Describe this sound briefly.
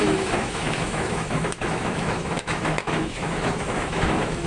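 Coconut milk and dried fish simmering in a hot pot: a steady crackling sizzle and bubbling.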